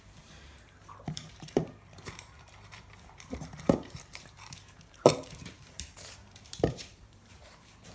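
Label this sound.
knocks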